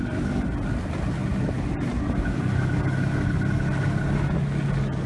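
Snowmobile engine running steadily at cruising speed while riding over snow, a constant hum under rushing wind noise.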